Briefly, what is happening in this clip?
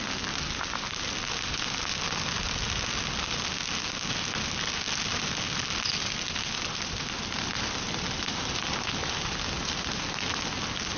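Ferns and trees crackling and snapping as they burn where lava flows into forest. The snaps are sharp and irregular, scattered over a low steady rumble.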